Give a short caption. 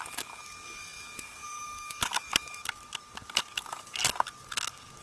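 Scattered light clicks, taps and knocks of hand work at wooden kitchen base cabinets, irregular and sharp, over a faint steady high tone.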